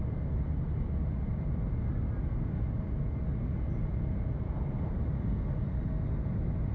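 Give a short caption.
Tohoku Shinkansen train running steadily, heard inside the passenger cabin: an even, continuous low rumble of running noise with a faint steady hum over it.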